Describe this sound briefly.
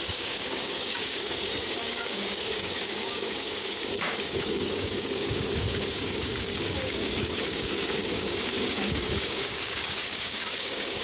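Small whole fish deep-frying in hot oil in a steel wok: a steady sizzle throughout.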